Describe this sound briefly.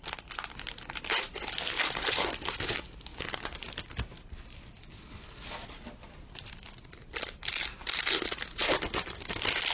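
Foil trading-card pack wrappers (Panini Certified football) crinkling and tearing open, with stacks of cards being slid and flicked through in between.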